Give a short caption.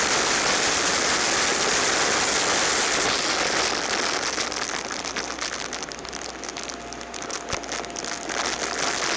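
Shark DuoClean Lift-Away upright vacuum running over a laminate floor and sucking up glitter confetti.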